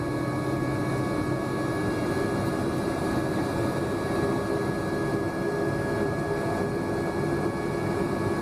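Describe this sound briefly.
Jet engine whine of a Boeing 737-300's CFM56 engines heard inside the cabin, over a steady rush and hum.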